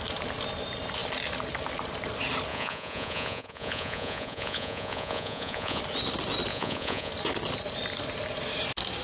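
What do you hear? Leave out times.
Macaques giving scattered short, squeaky calls, some sliding up or down in pitch.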